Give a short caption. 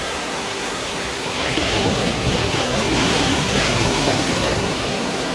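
Sea waves washing onto a beach.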